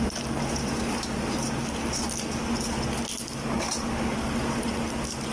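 Cooked crab shell being cracked and picked apart by hand: scattered small cracks and clicks, over a steady low hum.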